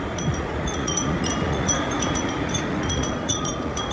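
Many Japanese glass wind chimes (fūrin) tinkling, with irregular, overlapping high clinks that ring on briefly, over steady low background noise.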